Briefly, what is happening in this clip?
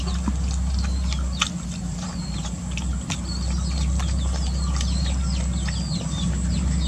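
Small birds chirping busily throughout, over a steady low hum, with scattered wet clicks from two puppies lapping and eating at a plastic bowl.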